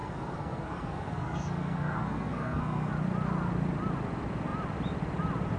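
A bird repeating short rising-and-falling calls, about two a second, starting about two seconds in, over a steady low hum like a distant engine.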